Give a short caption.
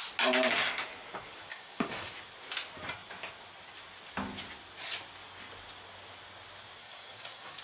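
Handling noise from a cordless drill and small hardware.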